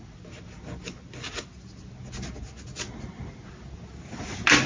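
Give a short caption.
Soft pastel stick scratching on colored paper in short, faint strokes.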